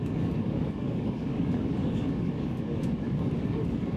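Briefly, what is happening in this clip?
E2-series Shinkansen train running, heard from inside the passenger cabin as a steady, even rumble.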